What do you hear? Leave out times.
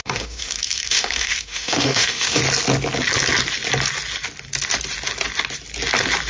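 Blocks of gym chalk being crushed and crumbled by hand: a dense, crunchy crackle of chalk breaking into chunks and powder, coming in bursts with short pauses.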